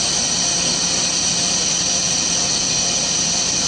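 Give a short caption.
Heavy CNC roll-turning lathe taking a cut on a large grooved metal roll, the tool shearing hot chips off the spinning workpiece. It makes a steady high-pitched whine with hiss that barely changes.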